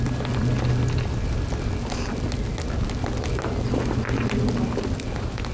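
Split firewood burning in a campfire fire pit, crackling with scattered sharp pops and snaps, over a faint low hum.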